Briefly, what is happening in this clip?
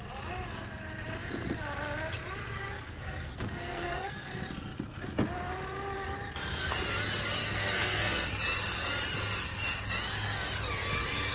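Electric motor and gear drive of a scale RC rock crawler whining, the pitch rising and falling with the throttle, with a couple of sharp knocks.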